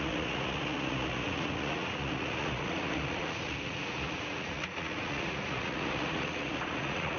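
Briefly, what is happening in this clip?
Forta circular-saw sawmill line running.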